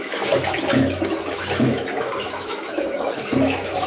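Tap water running into a sink and splashing as a razor is rinsed under it.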